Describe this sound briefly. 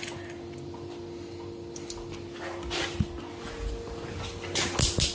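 Scattered clicks and knocks of tools and parts being handled and the camera being picked up and moved.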